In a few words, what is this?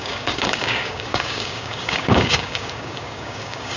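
sticks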